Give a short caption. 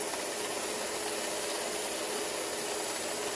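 Electric stand mixer running with its dough hook turning through dry flour, yeast and sugar.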